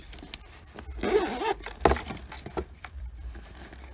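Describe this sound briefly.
Handling of a leather-look toiletry bag: rustling, with a few sharp clicks and soft knocks as it is turned over and set down in its box.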